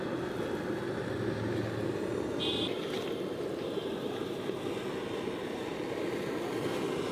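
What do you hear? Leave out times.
Steady hum of a busy street with traffic.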